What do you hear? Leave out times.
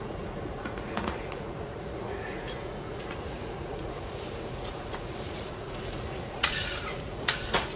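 Metal spatula and stainless steel dome cover clanking and scraping on a steel teppanyaki griddle.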